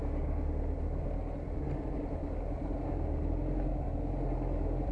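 UAZ off-roader's engine running steadily, with the low rumble of the vehicle crawling along a rutted snow track, heard from inside the cab.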